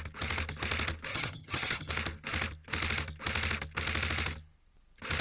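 Airsoft gun firing on full auto in short rapid bursts of a few shots each, about two bursts a second. The firing stops about four and a half seconds in and starts again with two more bursts near the end.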